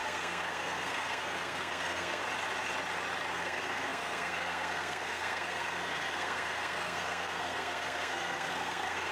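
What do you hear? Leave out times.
Truck-mounted borewell drilling rig running steadily under load while it drills the bore hole, with mud slurry being flushed out. The machine noise is loud and even.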